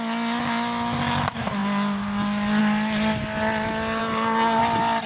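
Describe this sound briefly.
Rally car engines running hard at high revs on a stage, the note held high and steady through the bends with brief dips as the driver lifts. There is some tyre noise, and the engine note shifts as different cars go by.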